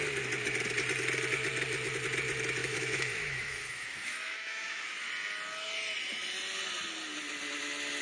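Polaris snowmobile engine running steadily, then dropping in pitch and fading about three seconds in as the sled slows. A second Polaris RMK snowmobile is then heard approaching, its engine rising and falling in pitch and getting louder near the end.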